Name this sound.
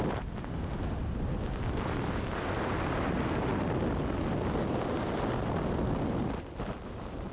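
wind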